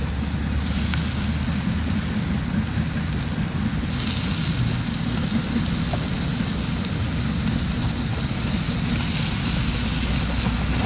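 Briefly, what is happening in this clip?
Pieces of spotted-dove meat frying in spice paste in a small pan on a portable gas stove: steady sizzling over the low, even roar of the burner flame, as the meat is stirred.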